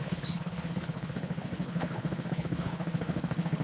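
Small motorcycle engine running with a fast, even pulse, slowly getting louder as it approaches.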